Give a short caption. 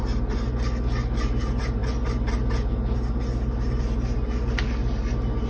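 A small paintbrush stroking and dabbing acrylic paint onto a wooden panel.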